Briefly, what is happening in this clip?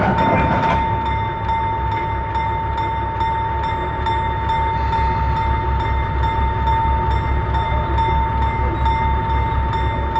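GE 50-ton diesel locomotive running slowly with a steady low engine throb and a steady high whine.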